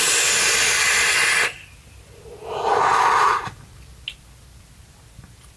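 A long draw on a sub-ohm vape, a dual-coil dripping atomizer on a VooPoo Drag mod running 80 watts on a 0.1-ohm build, giving a steady airflow hiss for under two seconds. About a second later comes a softer, breathy exhale of the vapour, and then a single faint click.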